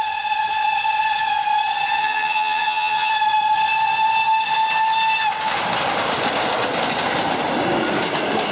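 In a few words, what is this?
steam train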